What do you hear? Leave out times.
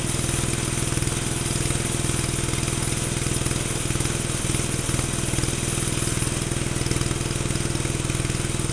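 Freshly rebuilt 8 hp Briggs & Stratton single-cylinder engine running steadily.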